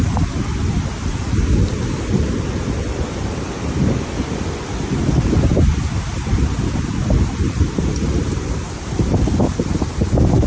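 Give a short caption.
Wind buffeting the microphone: a low rumble that swells and dies away in gusts.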